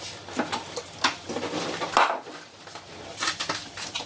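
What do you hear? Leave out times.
Groceries being unpacked from shopping bags onto a table: plastic bags and packaging crinkling and rustling, with frequent knocks and clinks as bottles, cartons and packages are set down.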